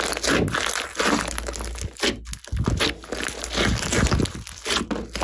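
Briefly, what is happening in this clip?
Hands squeezing and kneading a large glossy slime packed with foam beads, giving a dense run of crackles and pops, with a few brief pauses.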